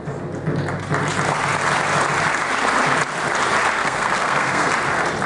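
Audience applauding, starting about a second in and dying away near the end.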